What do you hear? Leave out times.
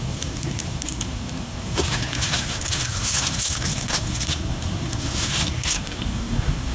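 Tomato plant leaves and stems rustling as a hand pushes through the foliage, in several short crinkly bursts.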